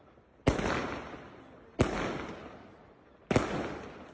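A 1.3G 25-shot firework barrage cake from the Gemstone Fireworks Cobalt pack firing shot after shot: three sharp bangs about one and a half seconds apart, each trailing off over about a second as the burst fades.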